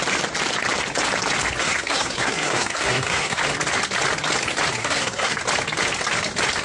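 Audience applauding, many hands clapping without a break.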